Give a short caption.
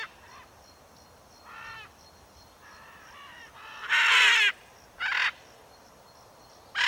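Large parrot giving a series of harsh, raspy squawks, about eight separate calls spread over the stretch.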